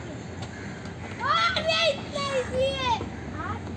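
Children shouting and calling out while playing, in high voices that rise and fall; the loud calls start about one and a half seconds in and stop shortly before the end.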